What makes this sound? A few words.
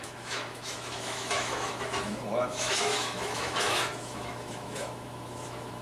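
arc welder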